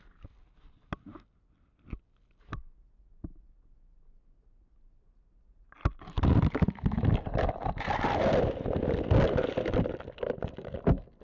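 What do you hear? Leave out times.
Water sloshing and splashing in a hole cut through lake ice, with many sharp knocks from loose ice chunks bumping about.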